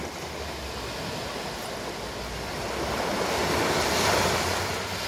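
Small waves breaking and washing up a pebble beach, a steady rush of surf that swells to its loudest about three-quarters of the way through and then eases.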